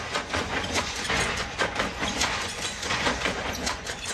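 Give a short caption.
Flywheel-driven mechanical power press running and stamping steel lock plates: a dense, uneven clatter of knocks over a steady machine rumble.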